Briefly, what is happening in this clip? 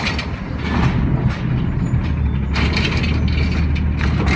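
Automated side-loader garbage truck at work: its diesel engine runs steadily while the hydraulic arm and carts make repeated clanks, creaks and thuds, with short hissing bursts scattered through.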